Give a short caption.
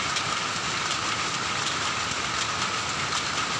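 Several power looms running together: a loud, steady, dense clatter of many overlapping sharp clicks.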